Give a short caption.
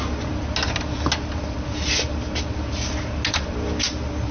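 A few short clicks and rustles from hands working on the equipment, over a steady low electrical hum.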